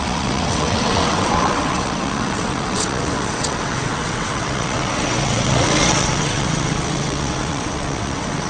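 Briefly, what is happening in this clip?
Steady outdoor traffic noise.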